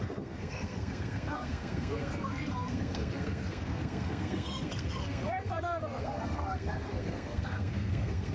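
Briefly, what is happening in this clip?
Passenger train carriage heard through an open window: a loud, steady rumble of the train running, with passengers' voices over it at times.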